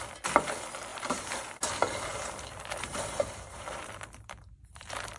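Crisp roasted makhana (puffed lotus seeds) stirred with a wooden spatula in a stainless steel pan: a dry rustling, crunching shuffle with light scrapes and knocks. It dies away about four and a half seconds in.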